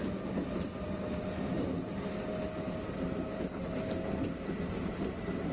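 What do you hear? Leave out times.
Kintetsu 1252 series VVVF electric train running between stations, heard from inside the car: a steady rumble of wheels on rail, scattered clicks of the rail joints and a faint whine.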